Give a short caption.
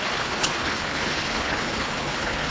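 Steady rushing noise of a lake freighter under way through a channel of broken ice, with a faint low hum.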